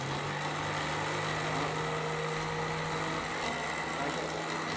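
Asanzo BF-400S food processor's 450 W motor running on speed 1 with the pepper-grinder jar fitted: a steady hum that spins up just as it starts. It runs very strongly.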